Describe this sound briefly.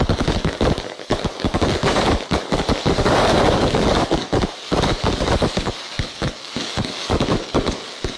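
Fireworks display fired close overhead: rapid, nearly continuous bangs and crackle from aerial shells and multi-shot cakes.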